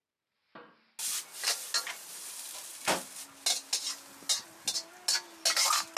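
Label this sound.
wok and ladle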